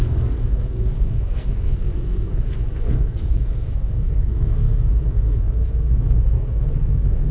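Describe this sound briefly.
Steady low rumble of a car driving, heard from inside the cabin: engine and road noise, with faint light ticks here and there.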